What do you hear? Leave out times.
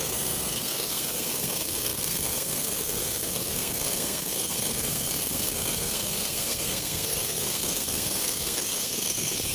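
Band sawmill ripping a thin board off a teak log: a loud, steady blade-and-motor noise.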